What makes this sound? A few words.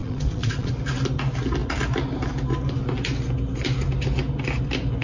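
clicks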